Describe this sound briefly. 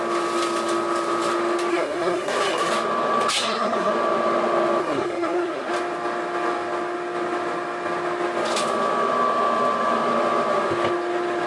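Razi 1 hp single-phase dust collector running with a steady whine as it sucks sawdust through a floor-sweep hose, with chips clicking and rattling up the hose in spells during the first two-thirds.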